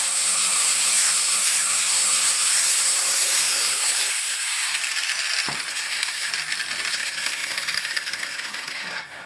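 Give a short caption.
Angle grinder with a sanding disc running at a steady whine while it grinds the edge of a dull wood chisel, throwing sparks.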